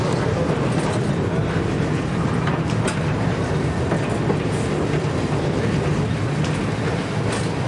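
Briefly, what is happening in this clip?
Tram running along the track, heard from inside the driver's cab: a steady rumble of wheels and running gear, with scattered clicks of the wheels over rail joints.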